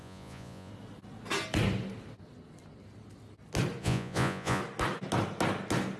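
Meat being struck on a cutting board: two heavy thuds about one and a half seconds in, then about ten sharp blows in quick succession, roughly four a second.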